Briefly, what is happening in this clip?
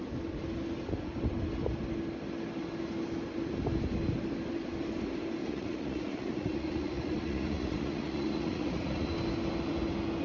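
Holder sidewalk tractor fitted as a sweeper working close by: its diesel engine and hydraulics running with a steady drone and a constant hum, over the rushing noise of the rotating broom on the pavement.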